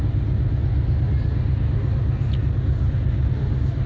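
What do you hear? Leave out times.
Steady low rumble on the open deck of a car ferry: the ship's machinery running, with wind buffeting the microphone.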